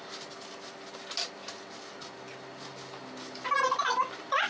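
A quiet room with a faint steady hum, then, near the end, a few short high-pitched cries whose pitch bends up and down.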